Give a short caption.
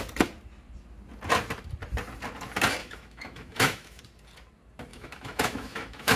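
HP Officejet Pro 8100 inkjet printer's plastic covers and paper tray being pushed and snapped shut: a string of sharp plastic clicks and knocks, about eight in all, spaced unevenly.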